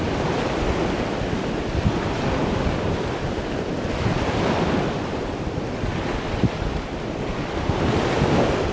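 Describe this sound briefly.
Wind buffeting the microphone over surf washing onto the beach.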